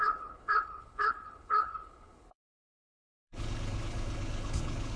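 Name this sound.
crow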